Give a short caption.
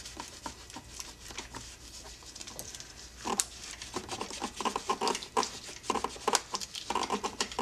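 Shop rag damp with throttle body cleaner being rubbed around the inside of a car's throttle body and its flap in quick repeated wiping strokes, scrubbing off oily grime.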